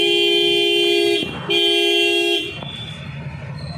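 Vehicle horn honking: a long steady blast that stops about one and a half seconds in, then a second, shorter blast of the same pitch.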